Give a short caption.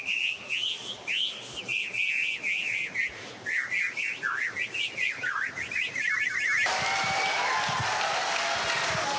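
A girl whistling a tune by mouth, in quick gliding notes that rise and fall, ending in a rapid trill.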